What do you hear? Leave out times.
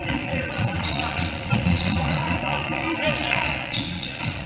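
A basketball dribbling and bouncing on a hardwood gym floor, with indistinct shouts and chatter from players and spectators echoing in the gym.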